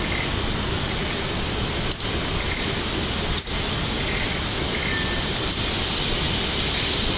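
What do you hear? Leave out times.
Outdoor ambience: a steady, high-pitched insect drone.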